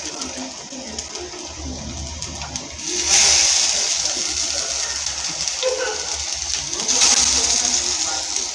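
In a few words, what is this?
frying food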